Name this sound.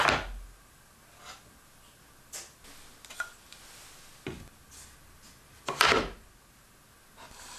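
power tool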